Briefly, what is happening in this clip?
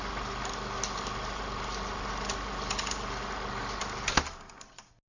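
16mm film projector running steadily with a low hum.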